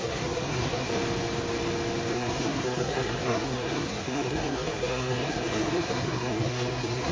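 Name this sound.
light aircraft engine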